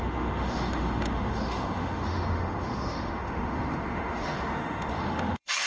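Steady outdoor background hum with faint high chirps, which cuts out abruptly near the end. Two sharp clicks follow about half a second apart.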